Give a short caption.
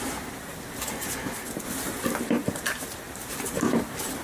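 Plastic coolant reservoir bottle being handled and worked into place by gloved hands among the motorcycle's hoses.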